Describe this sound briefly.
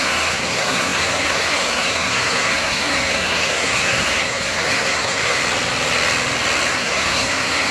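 Diesel engines of two tractors, a New Holland Dabung 85 with an 85 hp four-cylinder and a Ford 4610 with a 60 hp three-cylinder, running steadily under load as they pull a fully loaded sugarcane trailer out of a field.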